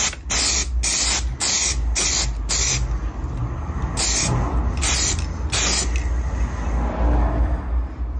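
Aerosol can of primer spraying in short hisses, about eight in quick succession, then a pause and three more, as a second coat of primer goes onto a masked-off repair patch.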